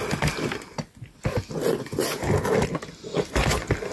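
A person chewing and eating cake close to the microphone: irregular chewing and mouth noises, clicks and smacks at uneven intervals.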